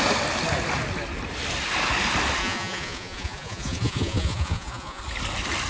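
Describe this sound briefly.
Small sea waves washing onto a gravel beach, swelling and fading several times, with wind buffeting the microphone.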